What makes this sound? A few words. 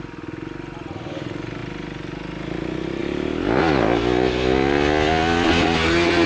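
motorcycle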